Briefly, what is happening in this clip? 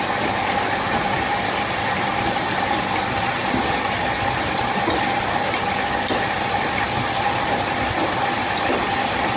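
Siemens iQ700 front-loading washing machine early in a 60 °C whites cycle: water running into the drum and sloshing as the drum turns the laundry, over a faint steady tone.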